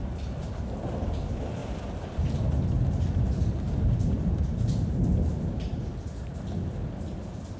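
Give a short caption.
Rain pattering on a window pane, heard from inside the house, with single drops tapping on the glass.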